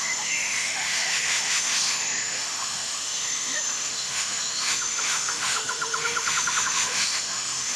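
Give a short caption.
Riverside ambience.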